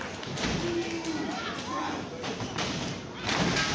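Wrestlers' bodies hitting the canvas of a wrestling ring: several heavy thuds spread through the moment, the loudest near the end. Shouting voices come in between.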